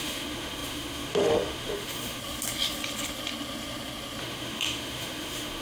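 A small plastic dropper bottle set down on a wooden table with one sharp knock, followed by a softer knock and a faint click as gloved hands handle the pigment bottles.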